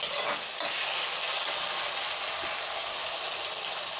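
A metal slotted spoon scrapes and knocks against a metal kadai a few times in the first second, then onion, tomato and green peas keep sizzling steadily in hot oil.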